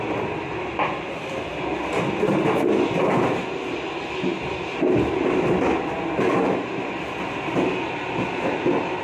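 A large play ball knocking and rolling on a tiled floor as a beagle puppy noses it along, in irregular thumps and bumps over a steady background hum.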